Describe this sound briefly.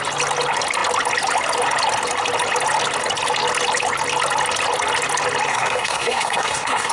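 Small solar fountain pouring a thin stream of water from its spout into the water of its basin: a steady trickling splash.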